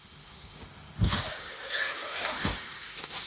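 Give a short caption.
Radio-controlled cars running on a grass field, their motors giving a faint whine that rises and falls. Several sharp knocks.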